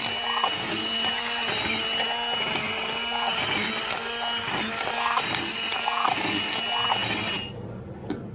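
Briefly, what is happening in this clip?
Sonifer single-speed hand blender's motor running while its blade purées coarse rice porridge.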